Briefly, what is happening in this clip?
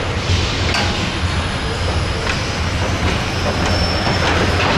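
Car assembly-line machinery running: a steady low hum with frequent metallic clicks and clanks.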